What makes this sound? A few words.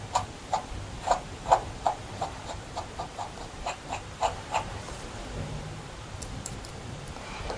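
pen nib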